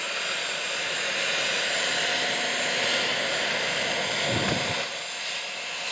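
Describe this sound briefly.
New Holland T8.390 Genesis tractor running under load as it pulls a 24-row Kinze 3700 corn planter through the field.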